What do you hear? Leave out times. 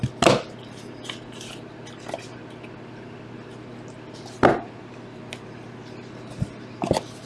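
Cardboard trading-card box being opened and handled on a table: scattered knocks and scrapes of box and lid.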